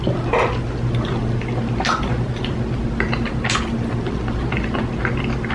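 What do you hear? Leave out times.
Chewing and biting into a fried dumpling.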